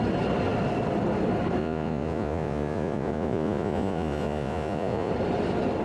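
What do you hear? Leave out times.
ICE high-speed train running past close by over a steel truss railway bridge.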